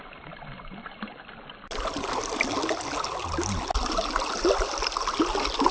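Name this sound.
stream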